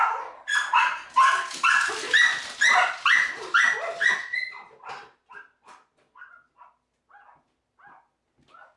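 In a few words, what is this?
dog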